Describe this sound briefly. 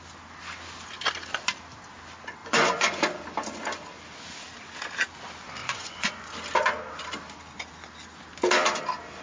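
Split firewood and kindling knocking and clattering as it is handled and loaded into a Winnerwell stainless steel wood-burning tent stove.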